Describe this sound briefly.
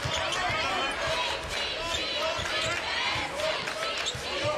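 Basketball being dribbled on a hardwood arena court, with repeated bounces, sneakers squeaking as players cut, and a steady crowd murmur in the big arena behind.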